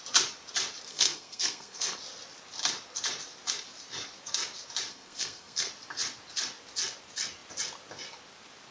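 Kitchen knife chopping fresh mint on a wooden cutting board: faint, even taps about two and a half a second, which stop about a second before the end.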